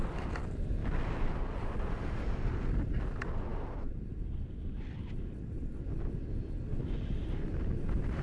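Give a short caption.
Wind buffeting the microphone of a pole-held camera on a paraglider in flight.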